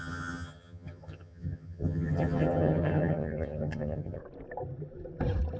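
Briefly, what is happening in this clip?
Scuba diver breathing through a regulator underwater: hissing inhales alternating with rough, bubbling rushes of exhaled air several times over.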